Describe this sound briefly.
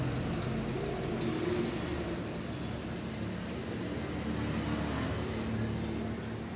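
A steady low mechanical drone, engine-like, over a background hiss.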